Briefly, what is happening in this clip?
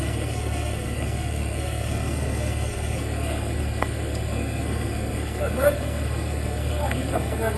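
City street traffic.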